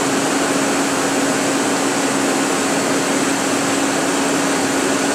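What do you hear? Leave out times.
Matsuura RA1 CNC vertical machining center running.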